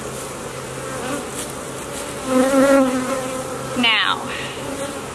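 Honeybees buzzing steadily around a frame of bees being worked by hand, with two brief louder buzzes about two and a half and four seconds in.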